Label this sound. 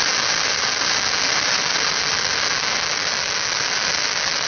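firework fountain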